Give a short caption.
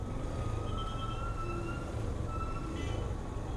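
Motorcycle riding in dense city traffic: a steady rumble of engine and road, with short horn toots from the vehicles around it now and then.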